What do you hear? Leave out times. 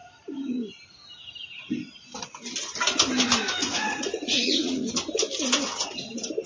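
Andhra pigeons (domestic pigeons) cooing again and again, several birds overlapping.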